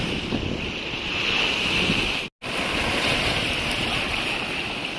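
Floodwater of a river in spate rushing and churning against stone posts, a steady rush with wind buffeting the microphone. The sound cuts out for a moment about halfway through.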